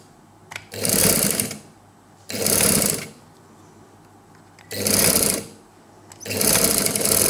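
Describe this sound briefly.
Sewing machine stitching in five short runs with pauses between.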